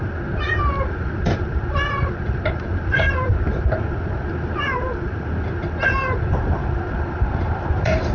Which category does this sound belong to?
Sound effects > Animals